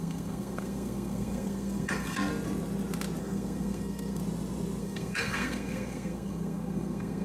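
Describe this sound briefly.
Metal spatula scraping and knocking in a cast iron skillet as fried mushrooms are scooped out and dropped onto toast.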